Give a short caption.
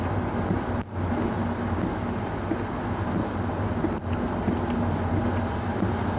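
Steady road and tyre noise of a car driving on a mountain road, with a low steady engine hum underneath. The level drops for an instant several times.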